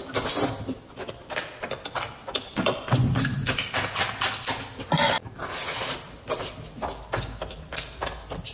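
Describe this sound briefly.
Close-up chewing and lip-smacking of a man eating rice and meat curry by hand: many short, irregular smacks and clicks.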